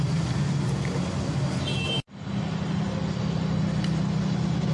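A steady low mechanical hum, strongest in its low register. It cuts out for an instant a little over two seconds in, then carries on unchanged.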